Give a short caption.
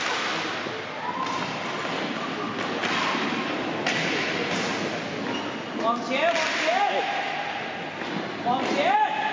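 Sounds of a roller hockey game in an echoing hall: sticks and the puck knock on the wooden floor and against the boards in scattered sharp clacks. Voices call out now and then across the hall.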